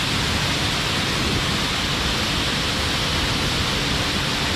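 Pressure washer spraying a steady fan of water across a car bonnet, a continuous loud hiss that stops abruptly near the end.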